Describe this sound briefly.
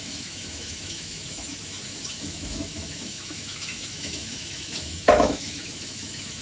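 Kitchen sink tap running steadily while hands are washed under it.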